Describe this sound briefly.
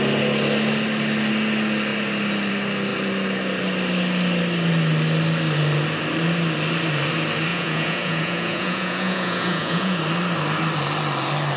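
John Deere super farm pulling tractor's turbocharged diesel engine running at full throttle while it pulls the weight sled. Its note sinks slowly through the run as the load builds.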